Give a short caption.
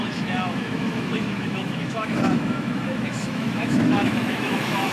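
Indistinct speech from someone away from the microphone, over steady street traffic noise.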